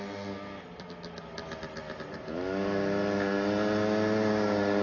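Small Predator 90 ATV engine revving up about halfway through, its pitch sweeping sharply upward and then holding a steady high note, louder than before. A run of faint rapid ticks comes just before the rev-up.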